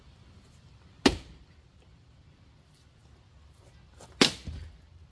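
Two hard blows of a splitting axe into a wet, stringy firewood round, about three seconds apart. The second blow is followed a moment later by a quicker, smaller knock.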